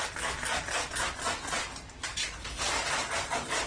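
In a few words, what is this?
rubbing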